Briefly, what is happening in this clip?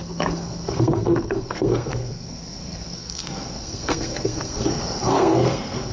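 Irregular plastic clicks, knocks and rattles of hands fitting the search coil's bracket onto the lower shaft of a SUFFLA metal detector and working its screw-and-knob fastener, over a steady high drone of insects.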